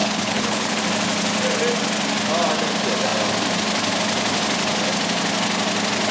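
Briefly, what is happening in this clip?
Vibratory finishing bowl running, its load of triangular ceramic tumbling media churning round the bowl with a steady, loud rattling hiss over a constant machine hum.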